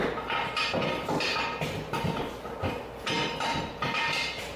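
Metal parts at the rear wheel hub of a Honda three-wheeler being knocked: about nine irregular sharp metal-on-metal knocks, each with a brief ring.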